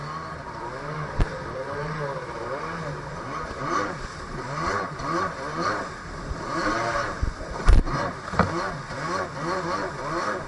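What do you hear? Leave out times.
Two-stroke jet ski engine revving up and down over choppy water, over a steady rush of water and spray.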